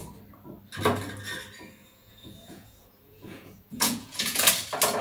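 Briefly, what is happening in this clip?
Small objects in a heaped pile being knocked and shifted by hand: scattered clicks, taps and light clatter.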